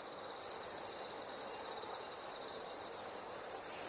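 Steady high-pitched chirring of insects, one continuous cricket-like trill that holds the same pitch without a break.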